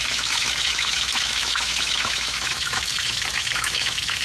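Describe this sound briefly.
Whole surf perch frying in hot oil in a skillet.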